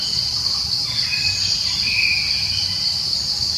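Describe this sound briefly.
Steady high-pitched drone of forest insects.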